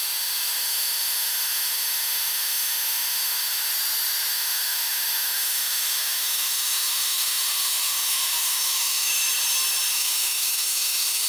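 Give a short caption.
Hikoki angle grinder starting abruptly and cutting into a concrete paving slab: a loud, steady, gritty whine.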